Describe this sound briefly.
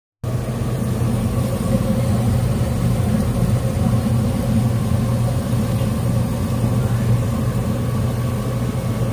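Steady low mechanical hum with a hiss over it, like a motor or fan running.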